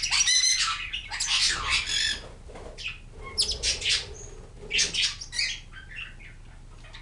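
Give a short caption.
Two small green parrots chirping and squawking in quick, high-pitched bursts.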